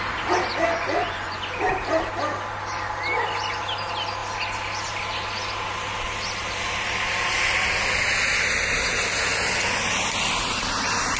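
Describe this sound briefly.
A dog barking in several short bouts of quick barks, spread through the stretch, over a steady outdoor background.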